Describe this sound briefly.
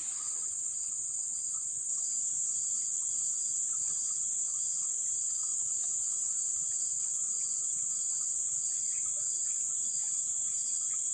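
Insects chirring in a steady, high-pitched, unbroken drone.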